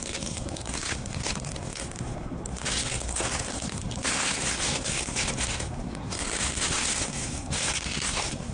Vernou-la-Celle-sur-Seine, France - Frozen bridge
Walking on ice, on a completely frozen bridge above the Seine river.
December 2016